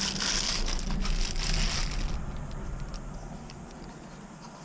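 Clear plastic bag crinkling and rustling loudly as a camera lens is pulled out of it. It stops a little over two seconds in, leaving quieter handling noise and a few light clicks.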